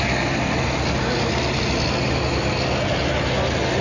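A steady low mechanical hum, like an engine running continuously, with a constant even noise over it.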